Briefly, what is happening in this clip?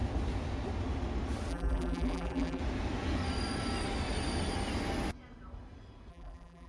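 TGV trainset running through the station: a steady loud rumble of wheels on rail.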